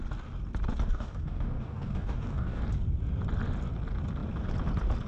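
Mountain bike rolling fast down a dirt trail strewn with loose stones. Wind rushes over the camera microphone with a low rumble, and the tyres on gravel and the rattling bike give many short clicks and knocks.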